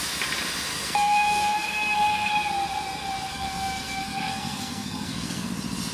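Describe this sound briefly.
Steady hiss of steam escaping from the 0-4-0 saddle tank steam locomotive Sir Cecil A. Cochrane.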